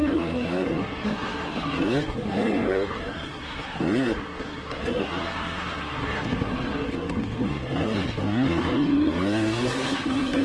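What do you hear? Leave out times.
Dirt bike engine revving up and down as it is ridden around a motocross track.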